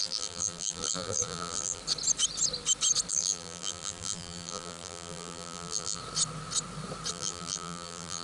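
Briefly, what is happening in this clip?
Scratching and rustling on the dry nest material inside a blue tit nest box as the adult and chicks shift about.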